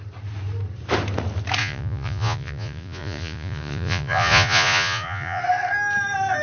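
Grain feed rattling into a plastic feed bowl with a short rush about four seconds in, after a few light knocks. Near the end a rooster crows once.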